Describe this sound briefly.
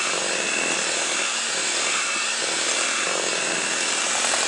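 Electric hand mixer running with its beaters churning thick cake batter as dry flour is beaten in. The motor starts with a quick rising whine, runs steadily.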